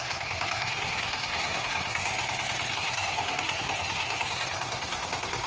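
Small battery-driven electric motor of a homemade toy tractor running steadily, with a fast, even buzzing rattle from its drive.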